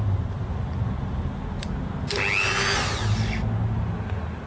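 Handheld Dremel rotary tool with a grinding stone, blipped on once about two seconds in: it spins up with a rising whine, runs for about a second and winds down. It is a quick test run to check which way the stone turns before grinding.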